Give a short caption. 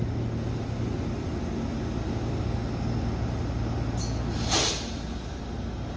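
Taiwan Railway EMU3000 electric train departing.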